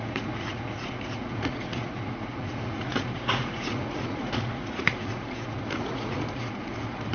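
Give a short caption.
Baseball trading cards being sorted and laid down on a table: soft, scattered clicks and taps at irregular intervals, over a faint steady low hum.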